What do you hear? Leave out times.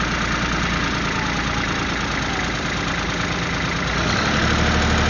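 Compact tractor's diesel engine running a PTO post-hole auger.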